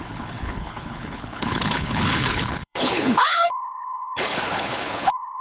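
Two censor bleeps, a steady tone about half a second long each, blank out a person's words. Before them comes a short shout. Between and before the bleeps runs a steady rushing noise: ice breaking away from a glacier face.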